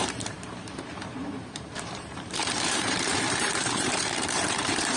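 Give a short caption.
Thin clear plastic bag crinkling and rustling as an airsoft pistol is handled and unwrapped from it, with some handling of the cardboard box.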